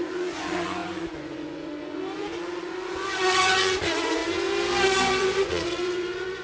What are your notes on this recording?
bob smith spring cup ... classic superbikes qualifying ... dpa 4060s to MixPre3 ...